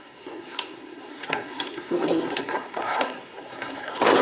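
Hands handling the inside of an opened inverter: cables and metal parts rustling, with scattered light clicks and knocks and one louder clatter about four seconds in.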